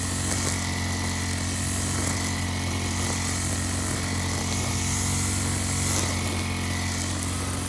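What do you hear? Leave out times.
Backpack brush cutter engine running steadily at cutting speed while its cutting head swings through tall grass.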